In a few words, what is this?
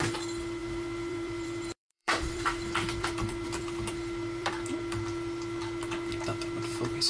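electrical hum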